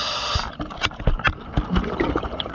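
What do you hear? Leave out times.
Scuba diver breathing through a regulator underwater.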